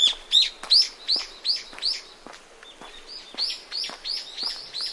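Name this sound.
bird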